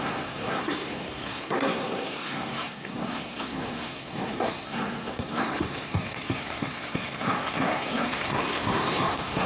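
Malabar spinach, potato and tomato sizzling in a kadai while a wooden spatula stir-fries them, with scattered scrapes and light knocks of the spatula on the pan. The sizzle grows a little louder in the later part.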